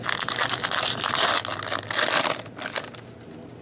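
Crinkling and crackling of a foil trading-card pack wrapper being torn open and handled, stopping about three seconds in.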